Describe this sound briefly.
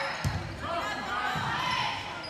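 Volleyball rally: a handful of dull thumps of the ball being hit and landing, under a near-constant stream of overlapping high-pitched girls' voices shouting and calling.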